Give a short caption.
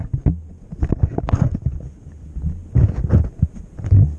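Handling noise on a camera: hands knocking and rubbing against it, making an irregular series of dull low thumps and scrapes.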